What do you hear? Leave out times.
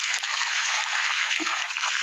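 Two dogs running and splashing through shallow seawater.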